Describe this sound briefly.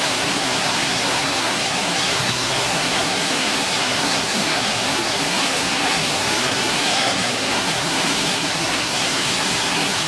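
Iguazu Falls: a steady, loud rush of water from the cascades, an even unbroken noise.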